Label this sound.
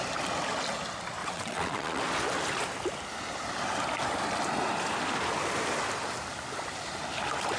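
ocean waves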